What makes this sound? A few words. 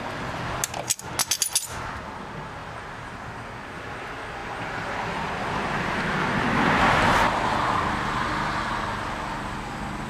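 road traffic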